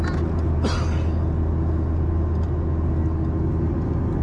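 Steady cabin noise of a Boeing 737-800 in flight: the low, even drone of its CFM56 jet engines and the airflow, with a steady hum underneath. A single short click about half a second in.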